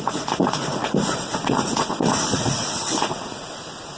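Dry-erase marker writing on a whiteboard: a quick, irregular series of faint taps and short scratchy squeaks as the strokes go down, stopping about three and a half seconds in.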